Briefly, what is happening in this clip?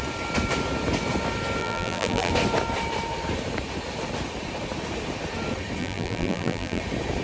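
Indian Railways passenger train running at speed, heard from an open coach door: the wheels clatter over rail joints in a steady rush.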